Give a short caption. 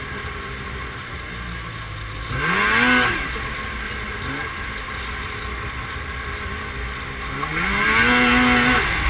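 Snowmobile engine running along a trail, its pitch climbing and dropping again and again as the throttle is worked, with four louder surges of revving.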